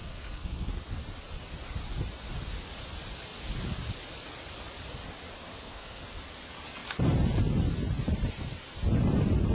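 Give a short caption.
Wind buffeting an outdoor handheld camera's microphone.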